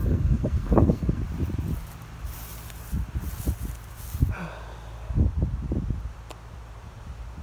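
Irregular footsteps and rustling on loose soil and grass, with handling noise on the phone's microphone.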